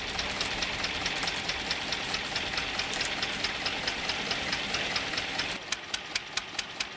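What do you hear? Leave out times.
Stationary engine running on wood gas from a downdraft gasifier, under a loud steady hiss.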